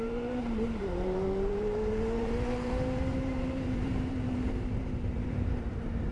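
Motorcycle engine accelerating, its pitch rising, dipping sharply about half a second in at a gear change, then climbing again and holding steady as the bike cruises, with wind and road noise throughout.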